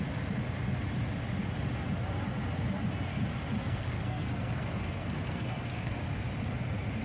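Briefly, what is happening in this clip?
Engines of several vintage Farmall tractors running steadily at low speed as they pass one after another.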